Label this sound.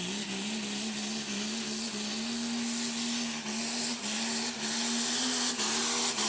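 truck engine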